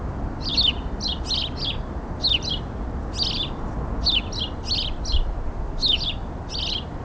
Spichrzowa, Gorzów Wielkopolski, Polska - Birds on the east boulevard
Birds around the east boulevard by the river.